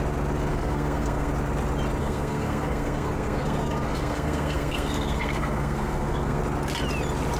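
A fishing boat's engine running steadily, a low hum of several steady tones, while gulls give short high calls a few times. A few sharp knocks come near the end.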